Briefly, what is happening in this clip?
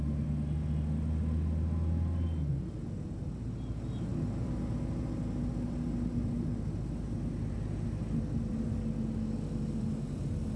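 Steady low engine and road drone of a moving vehicle heard from on board.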